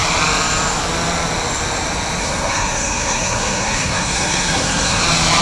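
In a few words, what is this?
quadcopter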